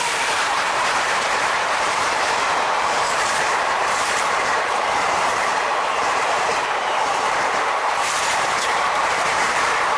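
Indian Railways passenger coaches passing close by at speed: a steady loud rush of steel wheels on rail, with a few sharper clicks as wheels cross rail joints.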